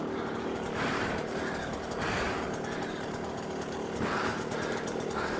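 Dirt bike engine idling faintly and steadily with a fast, even pulse, while the rider breathes hard, with deep breaths about one, two and four seconds in.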